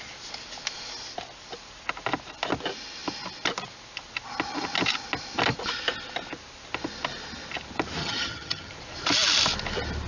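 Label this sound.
electric screwdriver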